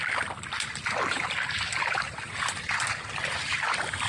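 Irregular rustling and crackling of leafy shrub branches being grabbed and pulled aside, with splashy steps on wet, muddy ground.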